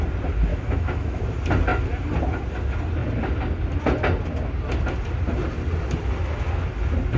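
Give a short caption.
Electric train running, heard from inside its front deck.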